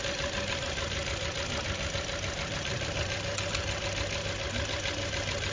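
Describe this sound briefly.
Toyota Corolla 1.8 L four-cylinder engine idling steadily with a misfire on one cylinder, which the mechanic puts down to a weak ignition coil.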